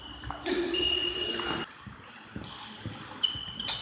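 Table tennis rally: the celluloid-type ball clicking sharply off the bats and table several times, with high squeaks of sports shoes on the hall floor as the players move.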